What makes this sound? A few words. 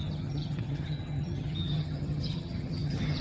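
bird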